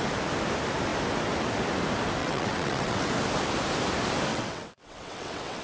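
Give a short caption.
Mountain river rushing over boulders: a loud, steady wash of water noise.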